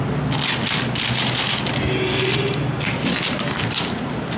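A piping bag filled with meringue crinkling and crackling as a hand squeezes it to pipe small mounds, in a run of irregular faint crackles.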